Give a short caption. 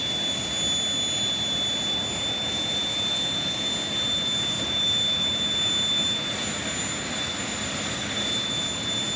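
Jet dragster's jet engine running loud and steady while the car sits stationary, a high whine over a roar.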